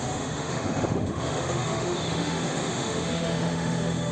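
Steady rushing indoor noise of a shopping mall store, with indistinct voices in the background.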